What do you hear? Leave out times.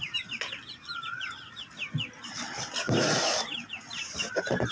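Chickens clucking, with many quick high chirps throughout.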